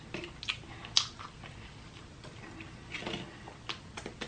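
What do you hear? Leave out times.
Close-miked chewing and wet mouth sounds of someone eating, with scattered short smacks and clicks.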